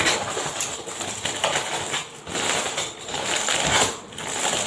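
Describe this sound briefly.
A person biting into and chewing a shawarma wrap close to the microphone.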